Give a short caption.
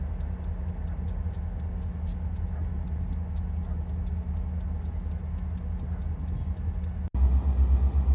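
Diesel locomotive engine running under load with a thin high whine over its low drone.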